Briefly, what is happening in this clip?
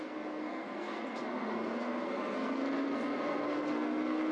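Diesel railcar engine of a Kiha 40 series running.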